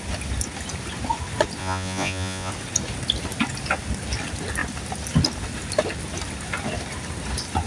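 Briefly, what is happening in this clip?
Water falling into a shallow muddy pool: faint, irregular drips and plinks of splashing over a soft hiss.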